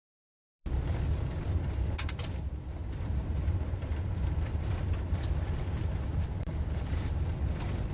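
Heavy wind buffeting on the microphone, mixed with road noise, during an open-air ride along a paved road. It starts abruptly about half a second in as a loud, steady low rumble, with a few sharp ticks a little later.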